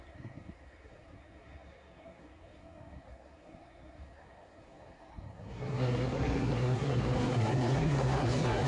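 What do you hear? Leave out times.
JR E231 series 500 commuter train on the Chūō-Sōbu local line passing close alongside a station platform.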